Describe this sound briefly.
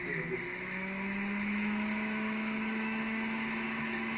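Electric juicer motor running steadily with a constant hum.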